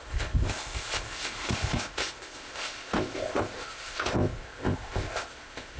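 A run of irregular, sharp knocks and clicks, about eight in all, from objects being handled. The loudest come a little after three seconds in and just past four seconds.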